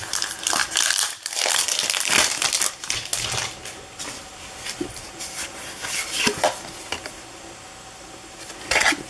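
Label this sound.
booster pack wrapper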